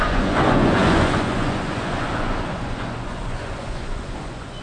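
Splashing and surging water as a ship's hull drops sideways into the water in a side launch, loudest about a second in and then easing off, with wind buffeting the microphone.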